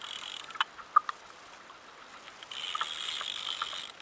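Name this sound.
water splashing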